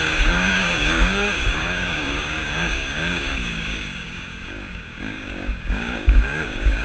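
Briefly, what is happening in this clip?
Yamaha YZ250F four-stroke single-cylinder motocross engine ridden hard, close up from the rider's camera: the engine note climbs and drops over and over as the rider opens and closes the throttle through the turns and straights.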